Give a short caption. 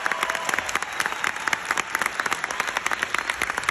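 Concert audience applauding.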